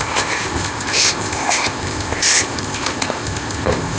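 Mashed potatoes and cream being stirred in a pan with a metal utensil: wet squishing swishes, two of them more distinct, and light clicks of metal on the pan, over a steady low hum.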